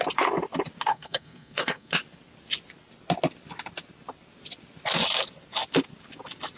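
Plastic Play-Doh tubs being handled and set down on a table: faint scattered clicks and knocks, with a brief scraping rustle about halfway through, the loudest sound.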